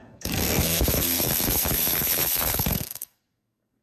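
Ratchet driving a T25 Torx bit, clicking rapidly as it backs out a radiator bracket bolt. The clicking starts just under half a second in and stops abruptly about three seconds in.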